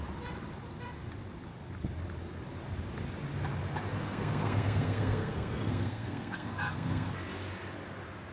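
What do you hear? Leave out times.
City street traffic.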